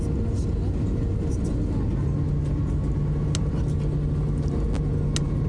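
Jet airliner cabin noise during descent: the steady roar of the engines and rushing air. A steady hum joins about one and a half seconds in.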